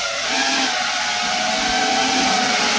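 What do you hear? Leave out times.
Tiny FPV drone's Flywoo ROBO 23000KV brushless motors and Gemfan 2-inch three-blade props whining in flight, several tones sliding up and down in pitch.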